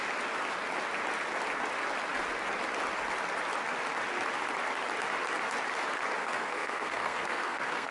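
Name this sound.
applause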